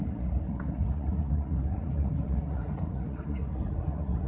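Airbus A320 cabin noise from a window seat over the wing as the jet rolls along the runway: a loud, steady low rumble of the engines and the wheels.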